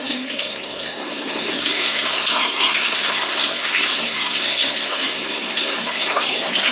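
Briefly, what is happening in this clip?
Water running and splashing over chopped couve greens in a plastic colander.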